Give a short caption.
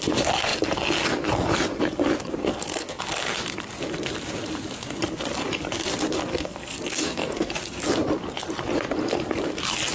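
Close-miked eating: crunchy bites into fried corndogs with sugar-dusted and potato-cube coatings, with chewing between bites.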